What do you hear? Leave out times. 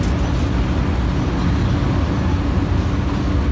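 Crane engine running steadily with a low drone.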